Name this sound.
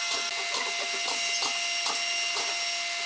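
hand saw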